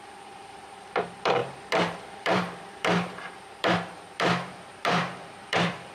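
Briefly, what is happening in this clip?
Hammer blows on wood.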